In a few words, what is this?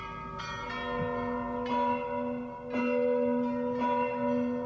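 bell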